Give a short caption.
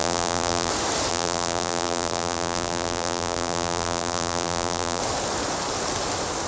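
Steady outdoor ambience: an even hiss with no distinct sounds in it.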